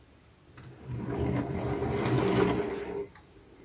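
1/50-scale diecast Scania truck and multi-axle trailer rolled by hand across a wooden tabletop: a faint, steady rolling rumble of its many small wheels, lasting about two seconds and stopping a little after the middle.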